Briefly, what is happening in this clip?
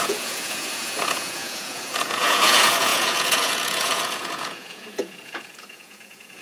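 Model railway train of tank wagons running close by on sectional track: a fast clattering rumble of wheels over the rail joints, with the loco's motor whine.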